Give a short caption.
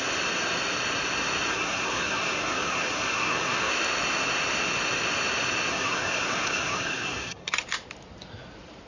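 Hot-air rework station blowing steadily on a USB flash drive's controller chip to desolder it: an even hiss with a faint whine.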